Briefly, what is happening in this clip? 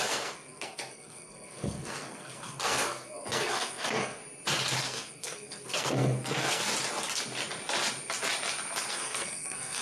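Thin plastic packaging crinkling and crackling in quick runs of sharp crackles as a modular switch is unwrapped from its bag.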